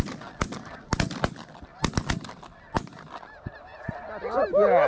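A volley of shotgun fire from several hunters shooting into a flock of snow geese: about ten shots in the first three seconds, in quick groups of two or three, with a couple of fainter shots after. Snow goose calls build back up near the end.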